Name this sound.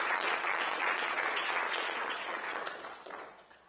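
applause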